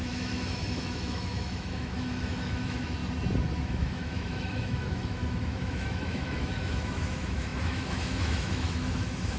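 Freight train's covered hopper cars rolling past at a level crossing: a steady, heavy rumble of steel wheels on rail.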